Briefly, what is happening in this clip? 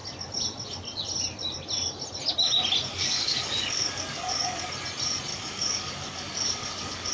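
An insect, cricket-like, keeps up a steady high pulsing trill.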